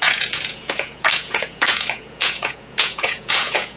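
A deck of tarot cards being shuffled by hand: a run of short, sharp rasps and slaps, about three a second at uneven spacing.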